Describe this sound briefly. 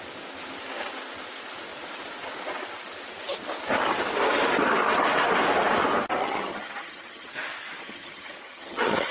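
Steady rain with repeated rolls of thunder, several loud rumbles rising out of the rain and dying away.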